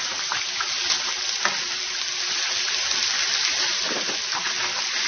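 Ground-beef patties frying in hot oil in a pan: a steady sizzle with scattered sharp pops of spattering oil.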